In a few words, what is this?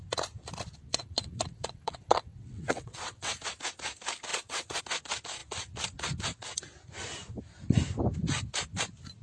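chisel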